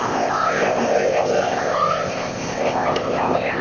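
Market chatter: people talking at once, voices overlapping at a steady level, with no single clear speaker.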